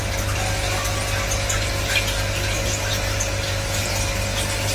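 Aquarium filter and pump running: a steady trickle and wash of circulating water over a constant low hum.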